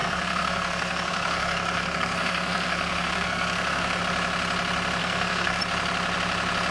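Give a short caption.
John Deere tractor's diesel engine running steadily as it pulls a tractor-mounted potato digger through a potato row.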